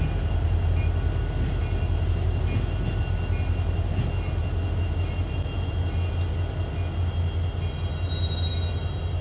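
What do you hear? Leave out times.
Two EMD diesel locomotives, an SD40-2 leading an SD70MAC, passing close by under load with a steady, loud two-stroke V16 engine rumble.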